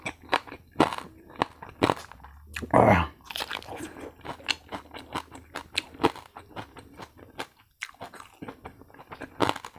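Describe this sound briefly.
Close-up crunching and chewing of crispy fried pork belly, a quick string of short crackling bites and chews, with a few brief low vocal sounds falling in pitch from the eater.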